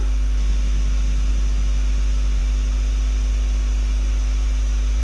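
Steady low electrical hum, mains hum on the recording, unchanging throughout.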